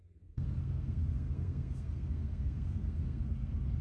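Steady low rumble of a moving vehicle that cuts in abruptly about half a second in, after a faint low hum.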